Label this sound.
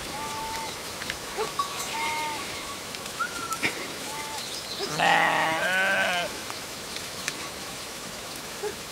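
sheep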